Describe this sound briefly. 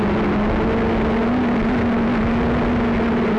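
JJRC X1 quadcopter's brushless motors and propellers humming steadily under heavy wind noise on the onboard camera's microphone.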